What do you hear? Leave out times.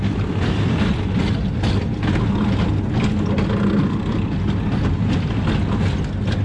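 Funfair machinery running with a steady low engine-like hum, overlaid by irregular clattering and knocking.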